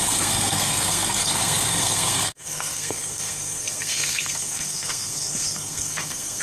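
A night insect chorus, crickets among them, trilling steadily in high, even tones. It breaks off for an instant about two and a half seconds in. A second, lower steady trill joins near the end, with a few faint taps along the way.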